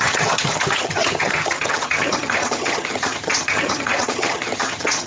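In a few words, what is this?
applause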